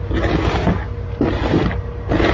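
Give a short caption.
Hand tools scraping and raking wet concrete in quick repeated strokes, over the steady low hum of the conveyor truck's engine.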